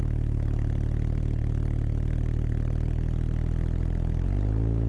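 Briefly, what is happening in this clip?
1976 Triumph TR6's 2.5-litre straight-six engine and exhaust.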